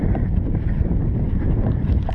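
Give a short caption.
Wind rumbling on a body-worn action camera's microphone while running, with regular footfalls on grass and the crinkle of a plastic map bag swinging in the hand.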